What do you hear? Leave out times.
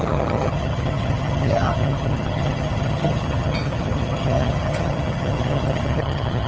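A fire engine's diesel engine running as the truck pulls in, growing louder until it passes close with a heavy rumble.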